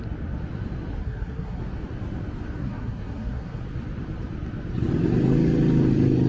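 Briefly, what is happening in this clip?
City street traffic rumble.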